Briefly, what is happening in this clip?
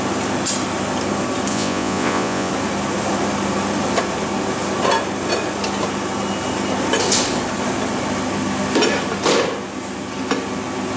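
Metal lathe running with a CD4E torque converter spinning in its chuck while the tool cuts through the converter's welded seam to open it; the machine hum is steady.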